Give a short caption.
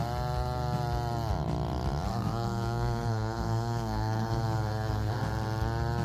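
A McCulloch 797 two-stroke chainsaw runs at full throttle while cutting through a large oak log. Its engine pitch sags and recovers several times as the chain loads up in the cut.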